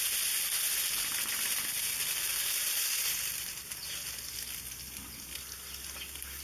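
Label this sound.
plastic bag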